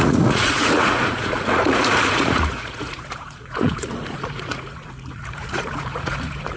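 A person jumping feet-first into a swimming pool: a loud splash starts suddenly and churns for a couple of seconds. Then quieter water sloshing and lapping as he swims, with one more short splash a little before the halfway point.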